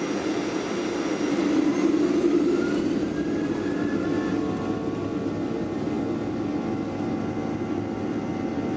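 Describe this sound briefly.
Airliner's jet engines heard from inside the cabin during taxi onto the runway: a steady rumble and hiss with a thin whine.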